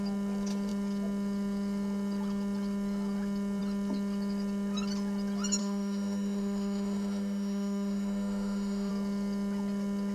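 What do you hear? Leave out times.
Steady, faint electrical hum, with a few faint clicks now and then.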